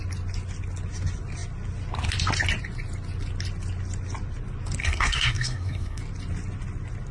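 Water splashing and dripping in a steel bowl as a duck dips its bill and a cat drinks from it: two short splashy bursts, one about two seconds in and another about four and a half seconds in, over a faint low hum.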